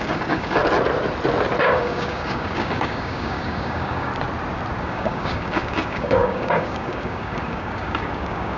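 Water squirted onto a hot steel griddle under an upside-down aluminium foil pan, sizzling and steaming to cook eggs over easy, with a few sharp clicks, the loudest about one and a half seconds in and a pair about six seconds in.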